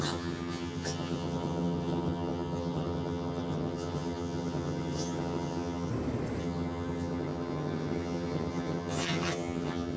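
Steady low rumble of a motor vehicle engine running, with a few short knocks near the end.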